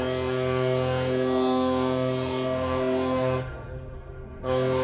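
A deep air horn gives one long, steady blast of about four seconds. About a second after it stops, a second, shorter blast begins: the opening of the long-and-two-short salute exchanged between a departing ship and the lift bridge.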